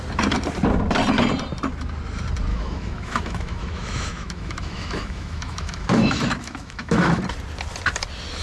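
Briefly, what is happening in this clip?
Tools handled and shifted about: scattered knocks, clatters and light metallic clinks as an angle grinder is picked up and its disc is taken off.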